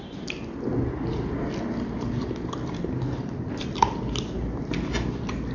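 Close-miked chewing of a mouthful of rice and katla fish curry: a steady soft mouth noise with scattered wet clicks, the sharpest about three and a half seconds in.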